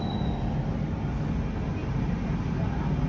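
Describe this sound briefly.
Siemens C651 MRT train slowing to a stop at an underground platform, heard from inside the car: a steady running rumble with a high whine that fades as the train slows.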